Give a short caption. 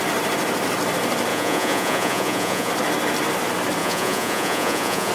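Shopsmith-powered homemade belt sander running steadily, its motor driving the sanding belt through a gearbox.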